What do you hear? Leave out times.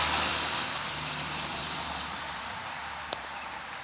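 A road vehicle going by.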